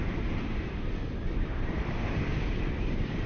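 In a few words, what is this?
wind noise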